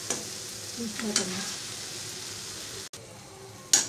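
Button mushrooms in masala sizzling in a metal kadai while a metal spoon stirs and scrapes against the pan a few times, the loudest scrape near the end.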